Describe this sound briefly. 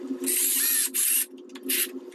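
Hard plastic clicks, taps and clatter of 3D-printed gears, shafts and hubs being handled and slid into place in a model tank's gearbox, with two brief scraping sounds.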